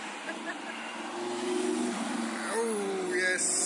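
Lamborghini Huracán's V10 engine running as the car drives past at low speed, a steady engine note that lifts briefly in pitch about three seconds in.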